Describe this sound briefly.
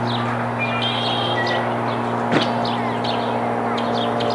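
A steady mechanical drone, a low hum with a stack of overtones that sags slightly in pitch over time, like a motor running. Short, faint high chirps keep sounding over it.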